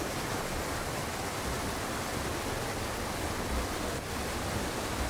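Steady rush of running water from a shallow mountain stream and a small waterfall, with a brief dip about three and a half seconds in.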